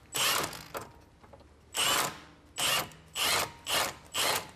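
Hand ratchet loosening the nut on a control arm's cross-member bolt: a run of about seven short ratcheting clicks on the back strokes, quicker in the second half at roughly two a second.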